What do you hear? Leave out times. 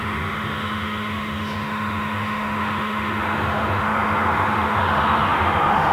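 Boeing 737 jet engines at a distance as the airliner lines up on the runway.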